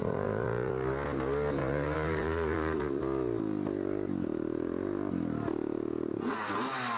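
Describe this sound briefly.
Yamaha dirt bike engine revving up and down as it works along a muddy trail.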